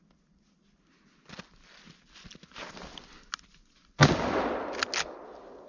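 Rustling and steps in snowy brush, then a single rifle shot about four seconds in that echoes and fades through the woods, followed by two sharp clicks.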